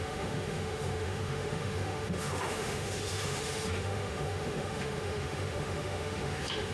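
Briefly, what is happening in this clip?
A metal ladle clinking and scraping now and then against a frying pan while stirring simmering nishime with chicken and beef, over a steady hum.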